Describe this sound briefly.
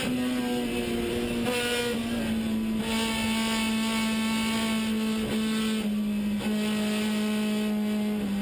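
Race car engine heard through its onboard camera while lapping the circuit, holding a steady high note with several quick gear changes, each a brief drop and step in pitch.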